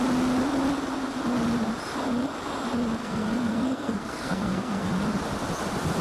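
Onboard sound of an AXN foam RC plane in flight: the electric motor and propeller hum at a pitch that wavers up and down with throttle, under heavy wind rush on the onboard microphone.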